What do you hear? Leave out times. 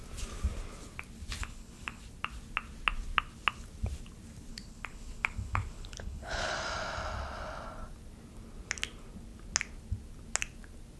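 Close-miked wet mouth sounds from licking a camera lens: rapid tongue clicks and smacks.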